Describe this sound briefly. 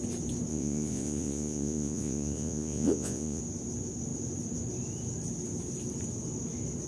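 Crickets chirring steadily at a high pitch at night, with faint short chirps now and then.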